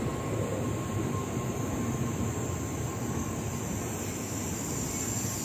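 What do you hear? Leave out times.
Tōkaidō Shinkansen train running on the rails.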